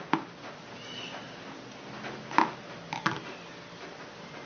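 Sharp metal clicks and taps, about four of them, from small screws and a hand tool on the aluminium crankcase of an OS FF-320 model engine being taken apart. A couple of faint high chirps sound between them.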